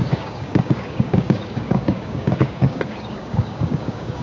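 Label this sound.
horse hooves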